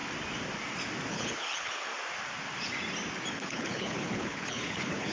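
Steady hiss of rain falling outdoors, with faint high bird chirps here and there.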